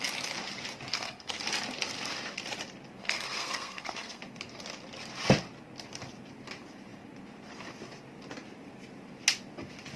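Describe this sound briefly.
Plastic packaging crinkling and rustling in irregular spells as air-column cushion wrap and a clear plastic bag are handled around a boxed label printer.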